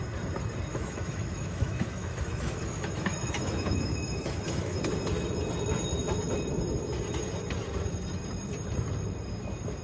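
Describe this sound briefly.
Small open-sided train car rolling along its track: a steady rumble of wheels with scattered clicks from the rails.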